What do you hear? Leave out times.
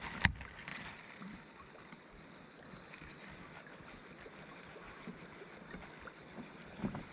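River water moving quietly around a drifting raft, with small scattered knocks and drips.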